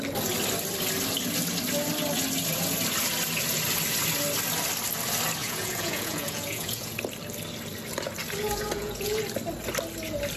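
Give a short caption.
Kitchen tap running onto raw chicken wings in a plastic colander, the water splashing and draining as the wings are rubbed and turned by hand under the stream.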